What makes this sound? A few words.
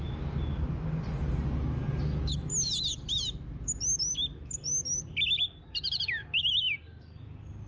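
thrush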